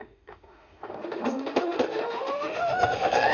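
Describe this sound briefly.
Janome electric sewing machine stitching fabric.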